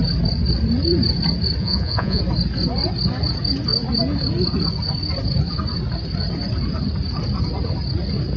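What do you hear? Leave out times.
A cricket chirping in a fast, even run of high pulses that never lets up, over a low outdoor rumble.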